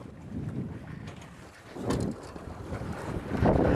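Wind buffeting the microphone over sea water washing against a boat, with two brief louder surges about one and a half seconds in and near the end.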